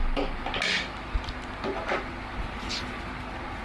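Light handling noises from fishing tackle on a tabletop: a few short clicks and rustles as a spool of hook link material and a freshly cut length of line are handled, with a louder click about a second in.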